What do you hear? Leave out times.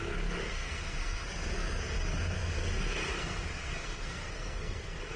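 Motorcycle running at road speed, with wind rushing over the camera's microphone and street traffic around.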